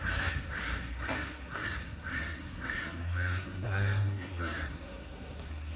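A bird calling in a fast series of about ten short, arched calls, roughly two a second, with a low rumble swelling underneath in the second half.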